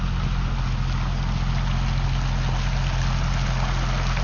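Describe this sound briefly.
Steady rushing noise with a low hum underneath.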